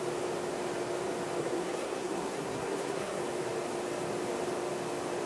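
A machine running steadily: an even rushing hiss with a constant humming tone underneath, unchanging throughout.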